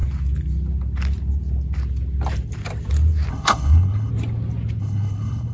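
Chevrolet Z71 pickup's engine running at idle, a steady low rumble. A few light clicks sound over it, with one sharp knock a little under three and a half seconds in.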